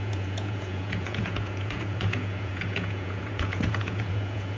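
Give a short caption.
Typing on a computer keyboard.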